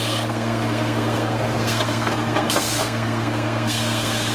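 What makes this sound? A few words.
sawmill machinery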